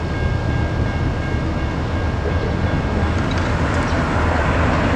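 Steady low rumble of a distant approaching Amtrak train led by an ALC-42 locomotive, with faint steady high tones, growing a little louder over the last couple of seconds.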